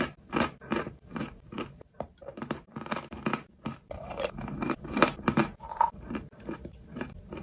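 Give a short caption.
A mouthful of chalk being chewed close up.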